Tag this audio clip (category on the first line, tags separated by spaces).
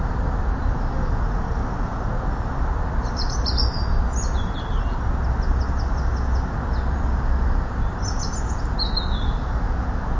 Soundscapes > Nature
raspberry-pi soundscape nature field-recording meadow alice-holt-forest natural-soundscape